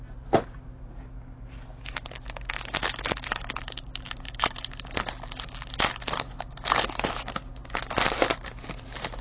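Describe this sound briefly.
Plastic shrink wrap being torn and crinkled off a sealed box of hockey trading cards, in irregular crackling handfuls with a few sharp clicks and snaps. A faint steady low hum sits underneath.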